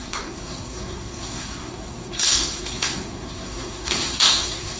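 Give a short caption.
Kittens pouncing on a feather wand toy on a laminate floor: scattered light taps and scrabbles of paws and claws.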